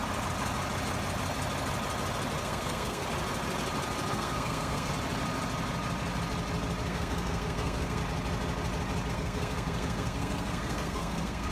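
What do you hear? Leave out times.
Diesel engine of a Morbark 1300A tub grinder running steadily at idle, with a steady high whine over the engine note.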